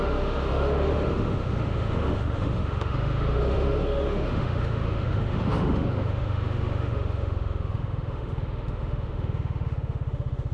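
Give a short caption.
Drone motors and propellers buzzing over a low rumble.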